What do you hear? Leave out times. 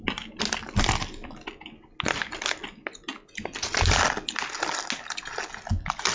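Crunching of candy-coated white chocolate sweets (Lacasitos White) being chewed, mixed with the crinkling of their plastic packet: irregular sharp crackles, in denser clusters a few times.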